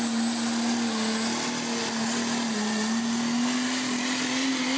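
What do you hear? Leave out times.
Diesel pickup truck's engine at full throttle under load, pulling a weight-transfer sled.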